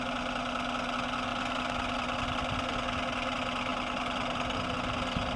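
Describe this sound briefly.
Steady mechanical hum with hiss, like an engine idling, even in level.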